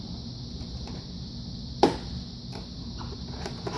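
A cardboard toy box handled on a table: one sharp knock about two seconds in, then a few light taps, over a steady low room hum.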